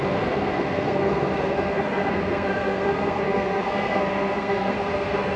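Long train of hopper wagons rolling past, a steady rumble and clatter of wheels on rails with a continuous humming drone over it.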